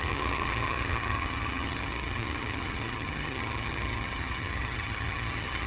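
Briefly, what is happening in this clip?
Rental go-kart's small engine running at speed on the track, its pitch rising and falling as the driver lifts and accelerates through the corners, over a heavy low rumble.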